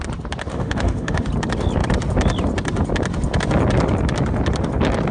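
Horse's hooves clip-clopping steadily on a dirt trail, with a low rumble of wind on the microphone underneath.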